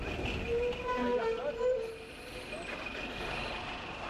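Bus passing close by: a steady low engine rumble with a constant high whine over it.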